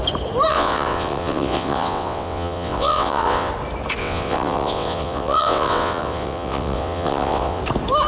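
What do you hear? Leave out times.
Tennis rally.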